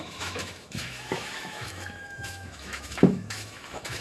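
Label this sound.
rooster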